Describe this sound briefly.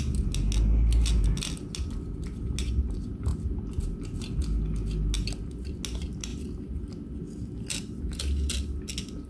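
Ragdoll cat licking yogurt off a foil yogurt lid.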